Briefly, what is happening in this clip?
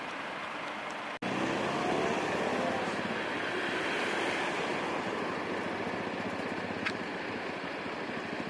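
Road traffic: car engines and tyres on the road.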